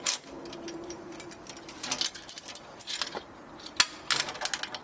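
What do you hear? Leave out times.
Zinc-plated steel chain clinking and jingling in irregular bursts as it is handled and clipped onto a boat trailer's winch stand.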